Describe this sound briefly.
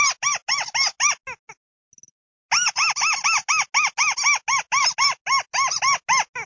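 Buff-banded rail calling.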